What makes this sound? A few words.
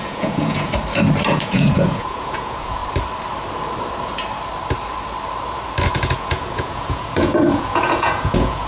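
metal handling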